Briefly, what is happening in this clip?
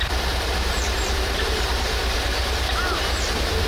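Outdoor ambience.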